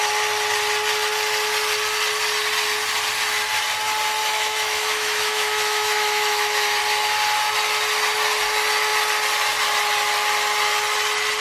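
Battery-operated tin toy space robot car running across a hard floor: its small electric motor and gearing whir with a steady, even-pitched whine.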